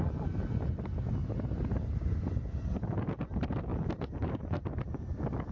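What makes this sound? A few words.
motorboat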